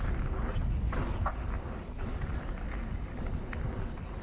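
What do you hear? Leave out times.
Wind buffeting the microphone of a camera on a mountain bike rolling down a gravel-and-dirt trail, with tyre noise and scattered clicks and knocks from the bike over bumps.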